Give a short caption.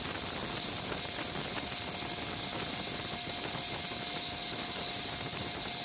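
Gas turbine of a Rover Jet 1 recreation running under way, heard from the cockpit: a steady loud rushing with a high whine.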